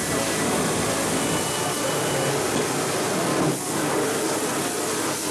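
Self-service car-wash high-pressure spray gun jetting water into a car's rear wheel well, a loud steady hiss as it blasts out leaves and grime.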